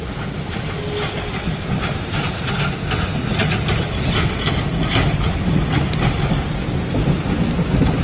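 Log cars and a wooden caboose rolling past on jointed track: steel wheels clicking over the rail joints, with a low rumble and a thin, steady wheel squeal. The clicking swells as the caboose passes, then eases as the train moves away.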